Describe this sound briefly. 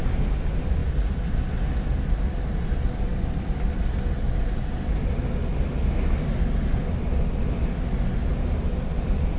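Carbureted Ford's engine and road noise while driving at a steady speed, with a low, even drone that changes little.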